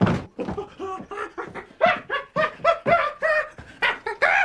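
A man imitating a chimpanzee with rapid, short hooting calls that grow louder, after two thumps near the start.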